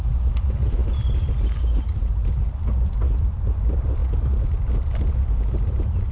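Steady low rumble of wind buffeting a GoPro's microphone during a bicycle ride, with a few faint high chirps.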